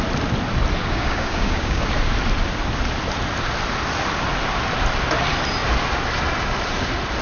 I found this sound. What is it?
Soundscapes > Nature
Storm over the harbour pt.1
Soundscape recorded at the village of Santa Maria Salina on the island of Salina. Ominous clouds loom above and cover the island's volcanoes. Thunder and strong wind are the protagonists of the recording along with the crashing of the waves on the breakwater. Sounds of cars and motorbikes can also be heard in the distance. A few turtle doves in the distance. The wind is so strong that the windscreen is not enough to protect the capsules from creating bumbs and clips (removed from the recording with as conservative an editing as possible) Recorded date: 18/06/2025 at 14:19 with: Zoom H1n with windscreen. Processing: no processing
ambience, field-recording, freesound20, italy, nature, outdoor, sea, storm, summer, thunder, waves, wind